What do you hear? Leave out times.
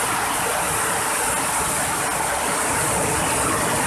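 Dry coffee cherry hulling machine running steadily while it hulls dried cherries: a loud, dense mechanical rattle with a steady hum underneath.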